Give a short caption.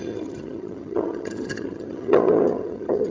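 Metal fork clinking and scraping against a ceramic plate as chips are speared.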